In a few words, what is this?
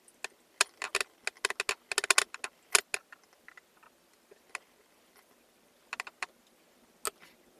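glass bottle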